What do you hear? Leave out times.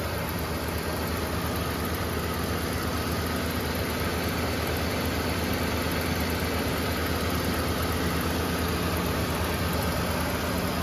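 Rolls-Royce Silver Shadow V8 cold-started.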